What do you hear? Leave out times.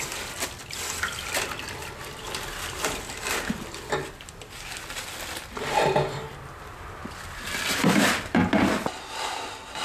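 A plastic scoop scraping and shovelling wet metal chips along the metal bottom of a CNC machine's coolant tank, making irregular gritty scrapes.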